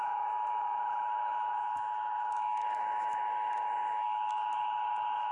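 Emergency Alert System attention signal: the steady two-tone alarm, two pitches of about 853 and 960 Hz sounding together, played through a Sangean HD portable radio's speaker as a station begins an EAS test.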